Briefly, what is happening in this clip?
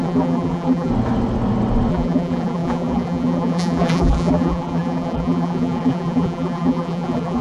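Steady low room hum with a few scattered knocks and thumps.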